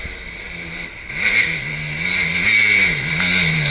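Dirt bike engine revving up and down as it climbs a steep dirt trail, its pitch rising and falling with the throttle. It grows louder as the bike approaches.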